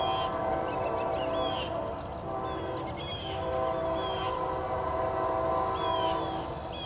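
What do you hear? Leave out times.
Distant locomotive air horn with several notes sounding together: two long blasts.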